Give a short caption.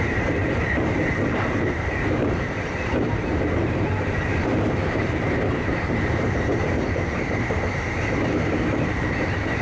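Running noise heard from inside a JR East E531 series electric train at speed: a steady rumble of wheels on rail with a steady high whine over it, and now and then a faint clack over the track.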